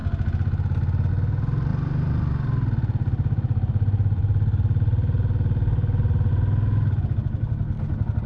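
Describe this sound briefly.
Motorcycle engine running at low speed and idling, with a steady low pulsing hum.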